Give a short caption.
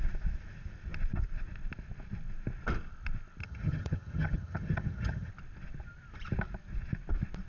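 Wind buffeting and handling rumble on a body-worn action camera's microphone while walking, with scattered knocks and rustles throughout.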